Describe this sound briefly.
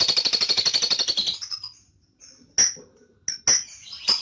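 Fischer's lovebird chattering in a long rapid rattle (ngekek).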